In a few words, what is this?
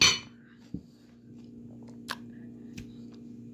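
glass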